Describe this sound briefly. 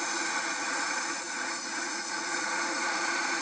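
A heating tool running steadily with a constant rushing noise while it preheats a differential's gear set to about 165–200 degrees before welding.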